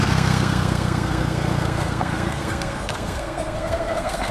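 Children's electric ride-on toy motorcycle pulling away, its built-in speaker playing a simulated motorcycle engine sound that swells as it sets off and then settles.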